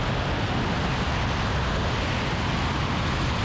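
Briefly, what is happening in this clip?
Wind rushing over the camera microphone of a wingsuit flyer in flight.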